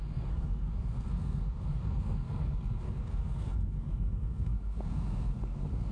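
Wind buffeting the microphone of a camera on a moving road bike: a steady low rumble.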